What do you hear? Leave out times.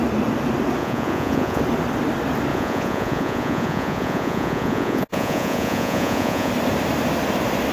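Steady rush of white water from a rocky river's rapids.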